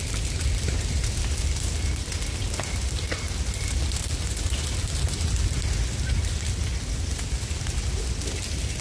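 Brush fire of cut branches and dry palm fronds burning, crackling steadily with many sharp pops over a continuous low rush.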